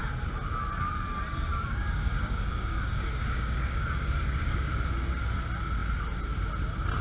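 Motorcycle engine running steadily under way, a continuous low rumble, with wind on the microphone.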